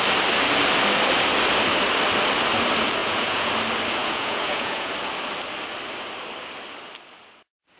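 Audience applauding, a dense even clatter that slowly dies away and drops to silence near the end.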